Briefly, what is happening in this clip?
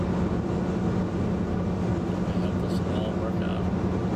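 Steady road and tyre noise inside the cabin of a 2011 VW Tiguan cruising at highway speed, with a constant low drone.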